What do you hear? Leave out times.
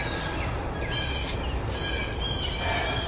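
Songbirds singing in several short chirping phrases, over a steady low rumble.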